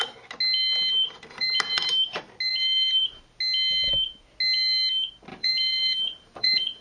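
Silent Knight 5230 fire alarm annunciator's sounder beeping about once a second during the pull station zone's countdown to alarm. Each high beep lasts about half a second and steps between two pitches. Near the end the beeps turn short and quick, and a few sharp clicks come in between.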